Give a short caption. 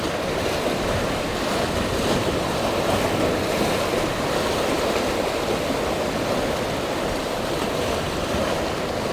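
Strong wind buffeting the microphone over the rush of rough, choppy sea, with boats' outboard motors and spray running underneath. A steady, loud noise with no breaks.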